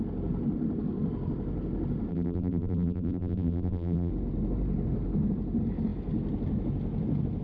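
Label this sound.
jet ski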